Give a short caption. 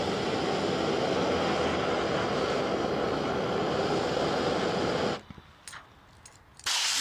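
Compressed-air blow gun hissing hard at a plastic fidget spinner, driving it up to speed.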